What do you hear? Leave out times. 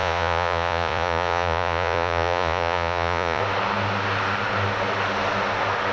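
The four turboprop engines of a USAF MC-130J Hercules run steadily at taxi power, a low even propeller drone with a rushing hiss over it. The engines are Rolls-Royce AE 2100s driving six-blade propellers.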